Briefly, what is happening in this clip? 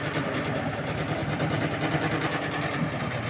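Engine-driven portable rice thresher running steadily, its engine droning at an even speed under the whir and rattle of the threshing drum.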